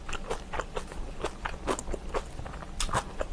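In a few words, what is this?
chewing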